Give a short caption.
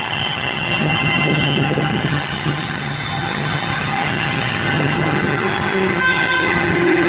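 Road traffic with vehicle horns honking several times, mostly short toots.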